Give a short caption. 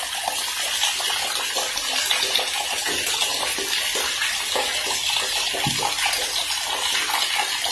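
Water running steadily from a tap into a bathtub, with a few brief splashes.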